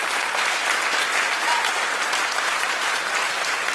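Audience applauding, a steady spatter of many hands clapping.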